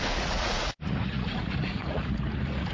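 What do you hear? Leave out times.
Small lake waves washing onto the shore, with wind rumbling on the microphone.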